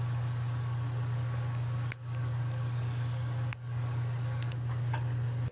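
Steady low electrical hum of a running kitchen appliance, broken by two short clicks, cutting off abruptly near the end.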